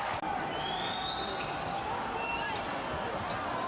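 Basketball arena crowd noise with sneakers squeaking on the hardwood court several times and a ball bouncing during play. There is a brief break in the sound about half a second in.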